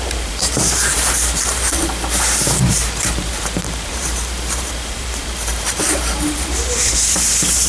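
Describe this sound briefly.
Fingers handling a plastic LEGO minifigure: faint scattered clicks and rubbing as it is turned around.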